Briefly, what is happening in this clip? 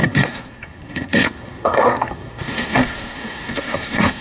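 A chef's knife chopping on a wooden cutting board in sharp, regular knocks, while plant-based sausage and vegetables sizzle in a frying pan.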